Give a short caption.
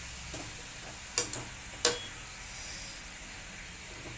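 Colourful dried nali fryums frying in hot oil in an iron kadai.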